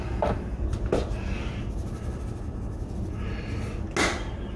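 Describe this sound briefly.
Spice jars and a seasoning shaker handled on a kitchen countertop: several sharp clacks as they are picked up and set down.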